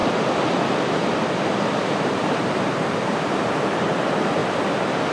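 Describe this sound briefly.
Ocean surf breaking and washing up a beach at low tide: a continuous rush of water that swells a little now and then.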